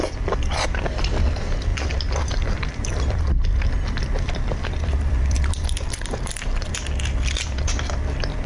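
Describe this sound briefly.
Close-miked eating sounds of red shrimp meat being bitten and chewed: many short wet clicks and smacks from the mouth, over a steady low hum.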